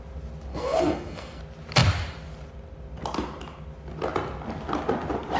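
A single soft thump nearly two seconds in, among lighter knocks and rustles, heard in a small room.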